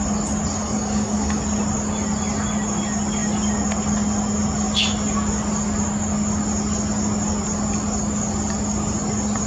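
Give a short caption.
Steady high-pitched insect chorus over a constant low hum.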